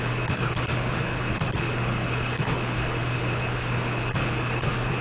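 Scattered clicks of a computer mouse and keyboard, some in pairs or threes, over a faint steady electrical hum.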